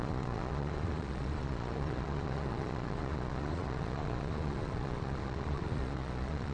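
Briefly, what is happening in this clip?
A vehicle's engine running steadily on the move, with wind and road noise on the microphone.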